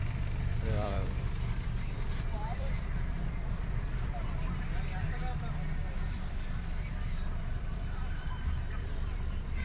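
Steady low rumble of a bus's engine and road noise, heard from inside the passenger cabin, with brief faint voices about half a second in.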